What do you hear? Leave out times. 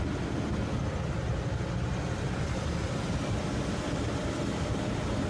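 Flight Design CTSW microlight's Rotax 912 engine and propeller running steadily on approach, heard inside the cabin as a dense drone with wind noise.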